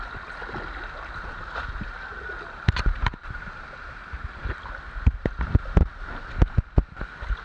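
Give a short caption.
Water running steadily down a waterslide flume.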